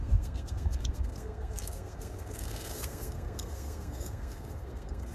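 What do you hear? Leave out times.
Gloved hand working crumbly soil and rustling dry straw mulch by a metal pail: a run of small crackles and scratchy clicks over a low rumble.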